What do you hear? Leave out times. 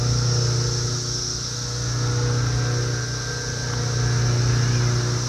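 Electric motor and gear drive of an Element RC Gatekeeper 1/10 rock crawler, a low hum that swells louder in three surges as the truck crawls over roots and a log.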